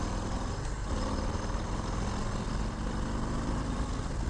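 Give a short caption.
Harley-Davidson V-twin motorcycle engine pulling away from an intersection and accelerating, heard from the rider's seat with wind noise on the mic.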